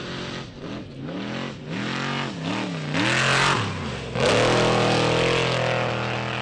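Off-road Trophy Truck engine revving up and down several times as the truck pulls away, then accelerating hard at high revs, loudest from about halfway.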